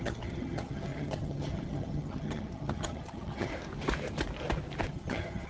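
Hurried footsteps on a wet dirt trail, an uneven series of steps about two a second, over a steady low rumble.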